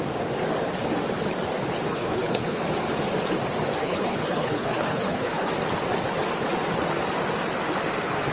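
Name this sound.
stream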